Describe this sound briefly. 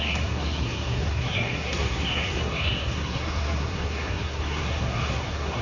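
Outdoor ambience of small birds chirping again and again over a steady low hum.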